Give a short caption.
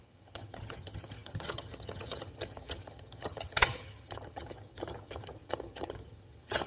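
A sheet of hundreds of small neodymium magnet balls being dragged and slid across a wooden box, giving a dense stream of metallic clicks and rattles with louder snaps now and then.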